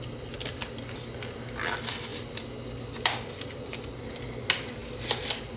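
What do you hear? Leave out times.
A soaked paper label being peeled by hand off a disposable camera's plastic body: scattered small clicks and crackles of fingernails, paper and plastic, at irregular intervals over a steady low hum.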